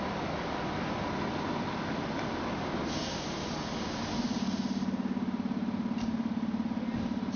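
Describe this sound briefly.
A fire engine's diesel engine running as the engine pulls out of its firehouse and drives off.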